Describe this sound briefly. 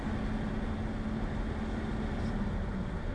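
Interior of a minibus on the move: steady engine drone and road rumble.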